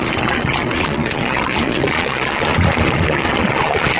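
Wading through shallow marsh water, then swishing and splashing near the end as a woven bamboo dig-net basket is pushed down into the water, with a soft thump about two-thirds of the way in.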